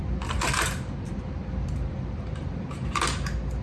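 Hard fishing lures being set into the plastic compartments of a tackle box tray: two short clacks of plastic on plastic, the first just under a second in and the louder, the second about three seconds in.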